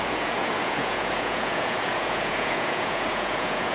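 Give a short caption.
Steady rushing of air from a fan, even and unchanging, with a faint low hum.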